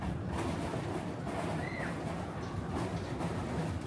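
Big Thunder Mountain Railroad mine-train roller coaster running along its track at speed: a steady loud rumble and clatter of the wheels on the rails. A brief high squeal comes about halfway through.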